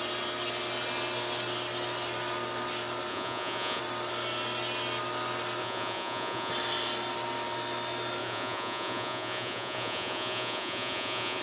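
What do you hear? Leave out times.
Foot-pedal variable-speed rotary tool running steadily, its small bit grinding mould lines and sprue nibs off a plastic model part.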